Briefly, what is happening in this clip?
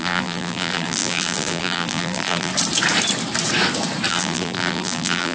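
A dog hanging by its teeth from a rope swing tied to a tree branch.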